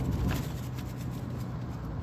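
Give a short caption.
Vehicle driving: a steady low engine drone with road and wind noise.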